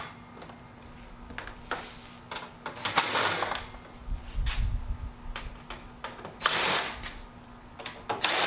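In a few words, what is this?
cordless drill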